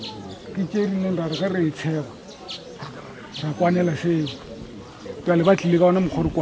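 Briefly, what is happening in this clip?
Men's voices talking in phrases, words the recogniser did not catch, with short high bird chirps over them.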